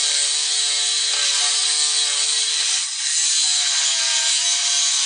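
A DeWalt corded reciprocating saw runs steadily, cutting through a car's steel frame rail with a dull, worn-down blade. It makes a whining, buzzing note with a hiss of blade on metal, and its pitch drops a little about two and a half seconds in.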